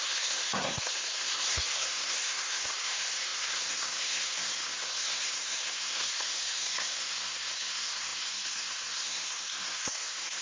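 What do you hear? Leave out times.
Small pieces of marinated chicken breast dropped into hot olive oil in a nonstick pan, bursting into a loud, steady sizzle as they sear.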